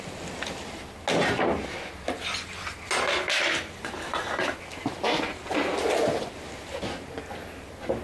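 Metallic clinks and clatter of tools being handled and set down, with a sharp knock about a second in and a cluster of clanks about two and a half to three and a half seconds in.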